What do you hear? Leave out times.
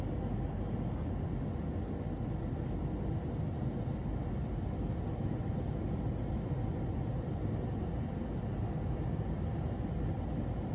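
Steady cabin noise inside an Airbus A321-231 airliner: the IAE V2500 engines and rushing air make an even low rumble, with a faint steady hum on top.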